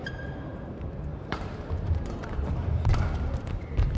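Badminton rally: rackets striking the shuttlecock three times, about a second and a half apart, with court shoes squeaking on the floor and the thumps of footwork.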